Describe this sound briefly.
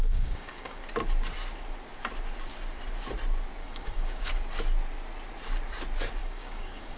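Scattered knocks and clicks of lumber and tools being handled during shed roof framing, over a steady high insect drone.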